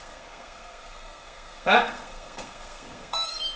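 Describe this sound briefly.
Hobbywing Platinum 200A brushless speed controller sounding its power-up tones through the motor as the battery is connected.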